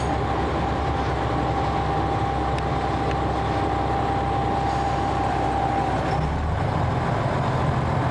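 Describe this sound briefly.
JR Shikoku 2000 series diesel multiple unit standing at the platform with its diesel engines idling steadily, a steady high tone over the engine note.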